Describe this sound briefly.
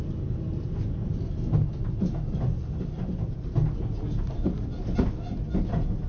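Steady low rumble of a moving tour vehicle heard from on board, with frequent small rattles and knocks from the carriage.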